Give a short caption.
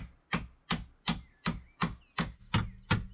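Hammer driving nails into the wooden roof boards through the PVC roof membrane.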